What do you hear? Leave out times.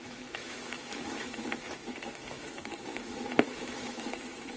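Surface noise of a red flexi-disc (sonosheet) record playing on a turntable with no programme left on it.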